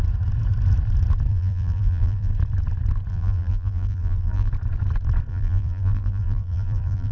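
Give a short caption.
Mountain bike riding fast over a dirt trail, heard through a bike-mounted action camera: a steady deep rumble of wind and vibration on the microphone, with scattered clatter and ticks from the bike jolting over bumps.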